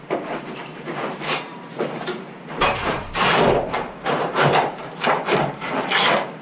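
A shovel scraping and pushing stone demolition rubble across the floor in a run of rough strokes, starting a little before halfway through; before that, only a few faint knocks.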